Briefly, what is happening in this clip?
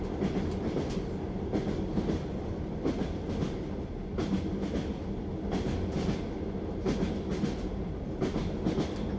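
Russian passenger train carriage running on jointed track, heard from inside: a steady rumble and hum with the wheels knocking in repeated clickety-clack clusters as they cross the rail joints.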